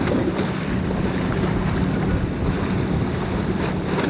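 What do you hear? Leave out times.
Wind buffeting the microphone with a rumbling rush, over a steady low hum and choppy harbour water.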